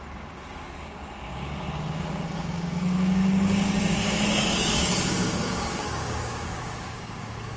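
A large pickup truck drives past the parked car, its engine and tyre noise swelling over a couple of seconds and fading away again, over a low steady hum of traffic.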